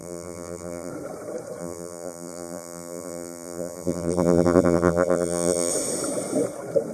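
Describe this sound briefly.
Scuba diver breathing through a regulator, heard underwater.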